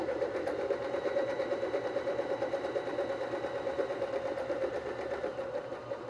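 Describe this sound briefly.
BabyLock Zest sewing machine running steadily at speed, stitching the third step of a four-step buttonhole.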